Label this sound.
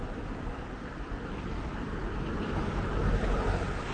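road traffic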